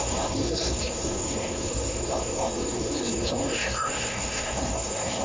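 Steady high-pitched drone of insects, with scattered short bird chirps and calls over it.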